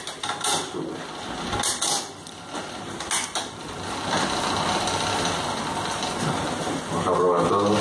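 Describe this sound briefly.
SRAM Eagle 1x12 mountain-bike drivetrain turned by hand: the chain runs over the 12-speed cassette, with repeated sharp clicks as the shifter and rear derailleur step it across the cogs. This is a gear test after assembly, and the shifts are going through cleanly.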